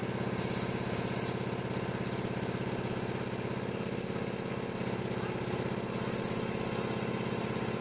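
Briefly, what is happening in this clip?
Type 90 tank's V10 turbodiesel engine running steadily.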